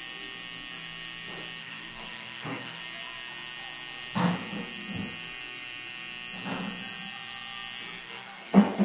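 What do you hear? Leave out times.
Coil tattoo machine buzzing steadily as it works, with a few short sounds over it.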